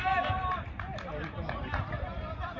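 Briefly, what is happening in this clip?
Indistinct shouts and calls from football players on the pitch, short voices one after another.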